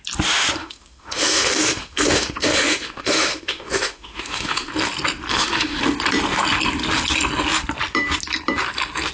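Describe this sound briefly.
Close-miked eating: malatang noodles and broth slurped from chopsticks and a wooden spoon and chewed, a dense run of irregular smacking clicks.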